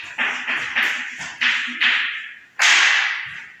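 Chalk writing on a blackboard: a series of short scratchy strokes, with a longer, louder stroke about three seconds in that fades out over most of a second.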